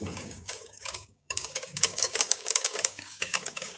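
Wire whisk beating a thin zalabia batter in a glass bowl: quick, rapid clicking of the wires against the glass, with a brief break about a second in.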